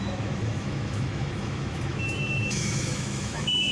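Steady engine and road hum heard from inside a CNG-fuelled car driving in city traffic. A short high-pitched beep sounds about two seconds in, and a longer, louder one near the end.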